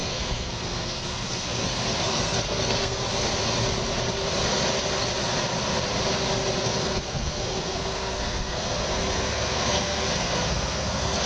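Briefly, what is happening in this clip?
A heavy vehicle engine, taken to be the fire engine's, runs with a steady rumble.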